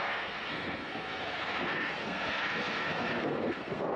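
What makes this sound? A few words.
jet airliner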